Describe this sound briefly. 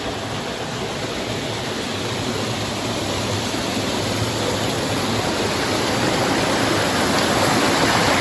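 A small woodland brook, running after a day and a half of rain, rushing and splashing over rocks in small cascades.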